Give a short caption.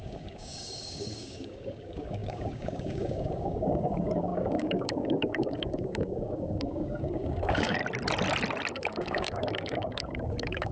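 Muffled underwater sound of scuba divers breathing through their regulators: a steady low rumble of exhaust bubbles that swells in bursts, with a brighter hiss now and then and a few sharp clicks.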